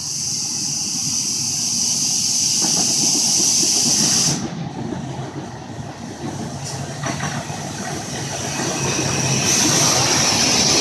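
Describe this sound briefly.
Miniature park-railway steam train arriving at a station.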